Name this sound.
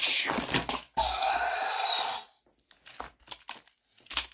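toy play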